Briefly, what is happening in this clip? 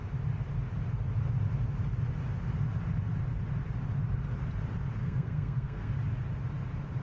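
Steady low rumble of a car's engine and tyres heard from inside the cabin while driving along a winding road.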